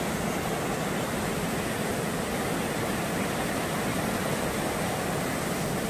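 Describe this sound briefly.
Mountain stream rushing over rocks and small rapids: a steady, even noise of fast-flowing water.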